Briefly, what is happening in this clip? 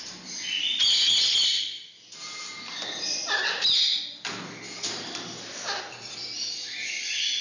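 Caged parrots and parakeets in an aviary chirping and screeching.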